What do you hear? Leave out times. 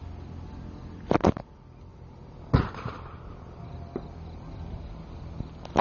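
A handful of sharp cracks or pops over a steady low rumble.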